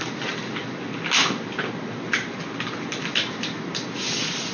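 Vinyl decal being peeled off its paper backing sheet: scattered crackles and ticks of the handled backing, the loudest a sharp snap about one and a half seconds in, then a short peeling hiss near the end as the decal comes free.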